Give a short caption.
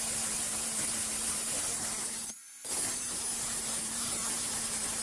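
Angle grinder with a cut-off wheel cutting through the spikes of a metal chainsaw bumper spike, a steady motor whine under the grinding hiss.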